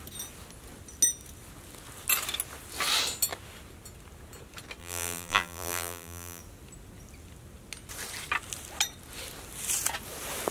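Camp tableware being set down on a slatted wooden table: scattered clinks and knocks of cutlery, cups, a small gas canister stove and a can, with soft swishes in between.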